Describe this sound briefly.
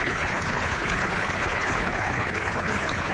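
Audience applauding in a large hall.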